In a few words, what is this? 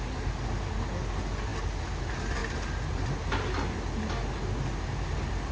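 ambient noise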